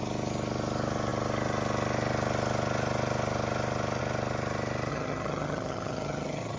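Small engine of a portable fire-fighting water pump running steadily under load while it feeds a hose spraying water.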